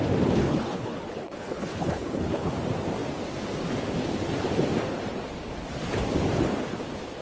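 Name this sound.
water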